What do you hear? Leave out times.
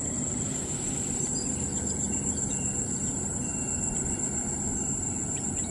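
A steady, continuous, high-pitched insect call, over a low steady rumble.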